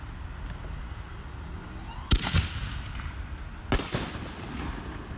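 Two sharp fireworks bangs from consumer reloadable aerial shells, about a second and a half apart, each followed by a short echo.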